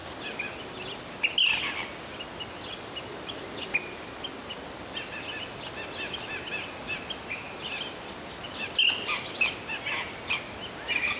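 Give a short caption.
Birds calling.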